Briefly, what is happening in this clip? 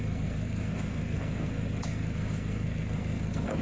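Toyota Hilux pickup engine running steadily while oil palm fruit bunches are thrown into its bed, landing with several sharp thuds.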